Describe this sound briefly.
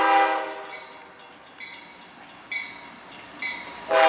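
CSX freight locomotive's air horn sounding a chord.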